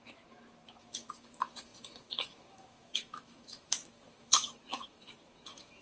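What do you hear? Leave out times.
A man chewing fried fish and rice eaten by hand: irregular short smacks and soft crunches of chewing. A faint steady hum lies underneath.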